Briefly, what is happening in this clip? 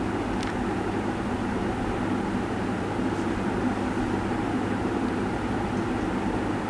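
Steady room noise: a low hum under an even hiss.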